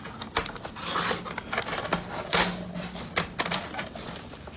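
Sliding paper trimmer's blade carriage pushed down its rail, cutting a sheet of paper: a short scraping slide and several sharp clicks, the loudest about two and a half seconds in.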